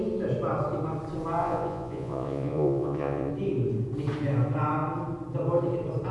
museum castle moyland, beuys archive
On the first floor of the castle inside one of the towers of the Museum Moyland. The sound of a video showing a podium discussion about art and provocation involving J. Beuys from 1970.
soundmap d - topographic field recordings, art places and social ambiences
Bedburg-Hau, Germany